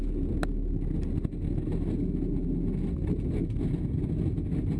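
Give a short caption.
Low rumble inside a glider's cockpit as it rolls on the runway, with a couple of clicks.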